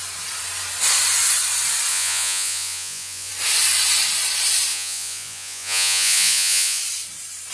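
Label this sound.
steam locomotive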